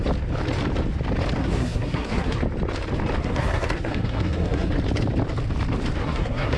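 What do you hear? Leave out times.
Mountain bike descending a rough rocky trail: a continuous low rumble with constant clattering knocks as the tyres and bike rattle over the rocks.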